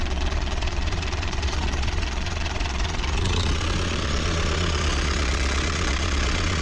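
Renault 651 tractor's diesel engine running steadily at work, with a brief loud clatter about three and a half seconds in and another near the end.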